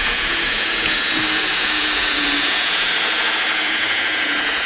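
Home-built surface belt grinder running, its 2 HP motor driving the abrasive belt at about 32 m/s, heard as a steady hiss. A small click sounds about a second in.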